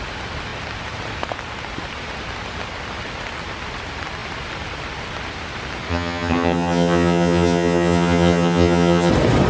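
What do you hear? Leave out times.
Steady rain falling on a tent fly, heard from inside the tent, with scattered single drop ticks.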